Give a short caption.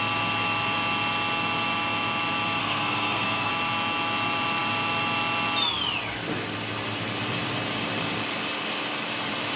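Makino A71 horizontal machining center running, its spindle giving a steady multi-toned whine over a constant hiss.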